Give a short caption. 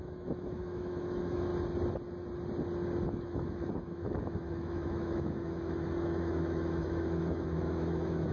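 Motorboat engine running under way, with wind buffeting the microphone and water rushing past the hull.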